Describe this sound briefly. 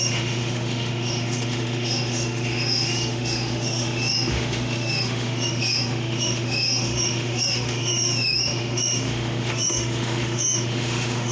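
A crowd of newly hatched quail chicks peeping in many short, high cheeps, over the steady low hum of the incubator cabinet.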